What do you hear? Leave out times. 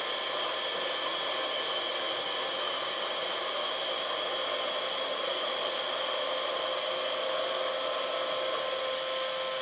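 Electric drive of a 3-tonne welding positioner running its table round, a steady motor-and-gearbox whine with several constant high tones.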